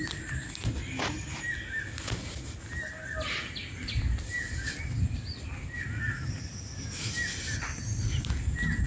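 Small birds chirping, short calls repeating irregularly over faint outdoor ambience. A few sharp clicks come in the first couple of seconds, the loudest about two seconds in.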